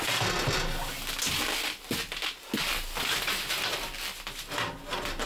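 Rough scraping, crinkling and light knocks as a sheet-metal stovepipe section is worked down onto the collar of a small box wood stove, with the rustle of a puffy winter parka as the arms move.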